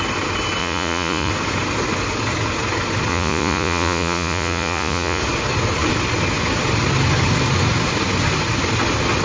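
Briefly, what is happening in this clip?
Steel loading ramps clanking several times as they are shifted into place.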